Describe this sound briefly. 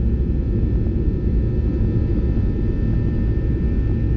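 Boeing 737-800's CFM56 jet engines at climb power, heard from inside the cabin just after takeoff: a loud, steady rumble with a faint steady whine above it.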